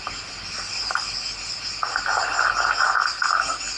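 Soft papery rustles and flicks as stacks of banknotes are handled, clustered about halfway through, over a steady faint high-pitched chirring.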